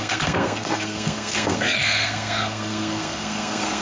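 A plastic scoop knocking and scraping against a plastic worm bin as moist compost is moved, a few sharp knocks in the first two seconds, over a steady low hum.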